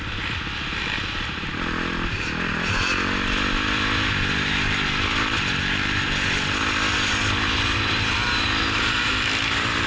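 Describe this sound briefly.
Dirt bike engine running while being ridden, its pitch rising and falling over and over as the throttle is opened and closed and gears change, over a steady low rumble.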